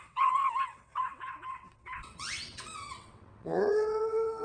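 A string of short, wavering high-pitched cries. Then, about three and a half seconds in, a golden retriever's long howl rises quickly into a held note and steps up in pitch near the end.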